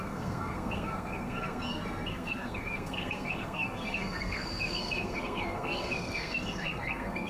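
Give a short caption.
Wild birds calling: repeated high arching whistled notes.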